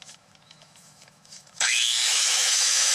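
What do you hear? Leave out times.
Angle grinder with an abrasive disc grinding the rivet heads off one link of a steel motorcycle drive chain, to break the old chain.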